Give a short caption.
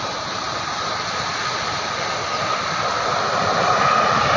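Steady outdoor rushing noise of wind and flowing floodwater, slowly growing louder.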